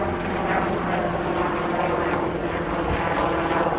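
UH-60 Black Hawk helicopter flying overhead: steady rotor and twin turboshaft engine noise, with a constant low hum under it.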